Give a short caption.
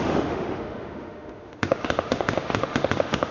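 A Winda 'Party Bus' 42-shot consumer fireworks cake firing aerial shells.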